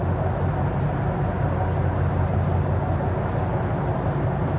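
Ship's engine droning steadily in a low hum, under a broad rushing noise on the open deck.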